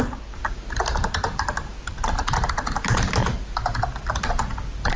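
Typing on a computer keyboard: an irregular run of key clicks, a few strokes louder than the rest, as a short line of code is keyed in.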